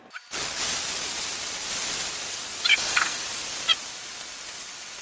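Marinated chicken frying in hot ghee in a cast iron skillet, sizzling loudly. The sizzle starts suddenly about half a second in, with a few brief high squeaks in the middle.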